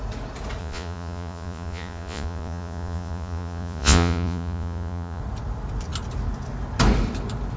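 Car idling, heard from inside the cabin: a steady low rumble, broken by two sharp thumps, one about three and a half seconds in and one about six and a half seconds in.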